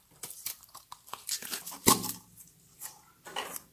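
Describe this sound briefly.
Sticky slime being squeezed, stretched and pulled apart by hand, crackling and popping with sharp clicks.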